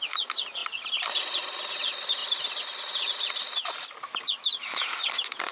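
Baby chicks peeping: many short, high, falling peeps, thickening into a continuous chorus for a few seconds in the middle. A few sharp clicks near the end.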